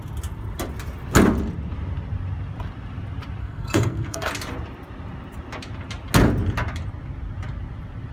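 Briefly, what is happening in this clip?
Metal compartment doors on a bucket truck's utility service body being worked by their paddle latches and banged shut.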